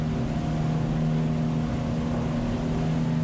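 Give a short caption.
Motorboat engine running steadily under way, its steady hum mixed with rushing wind and water.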